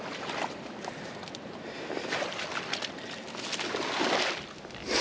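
A person wading through shallow marsh water and pushing through dry cattail stalks: water sloshing with brittle rustling and crackling of the reeds, louder in swells near the end.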